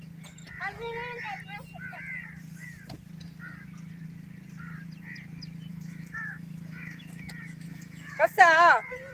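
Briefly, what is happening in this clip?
Birds calling repeatedly in short chirps over a low steady hum.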